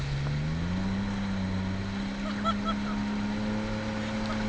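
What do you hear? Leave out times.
Jet ski engine running under way.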